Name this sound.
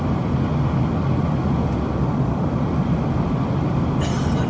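airplane cabin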